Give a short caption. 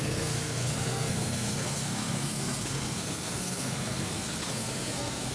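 Shrimp, yardlong beans and green chilies sizzling in a hot wok: a steady hiss with a low rumble underneath.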